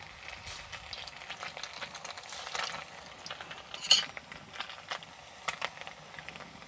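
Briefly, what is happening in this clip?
Tortilla flautas deep-frying in hot oil in a clay cazuela.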